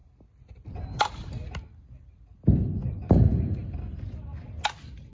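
A softball bat hitting softballs in a batting drill: three sharp cracks about two seconds apart, the middle one loudest.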